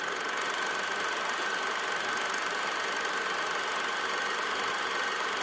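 A machine running steadily, with an even mechanical noise and a thin high whine over it.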